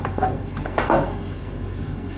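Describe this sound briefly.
Plastic clicks and snaps from a ROCKBROS phone holder's spring-loaded clamp arms being worked by hand.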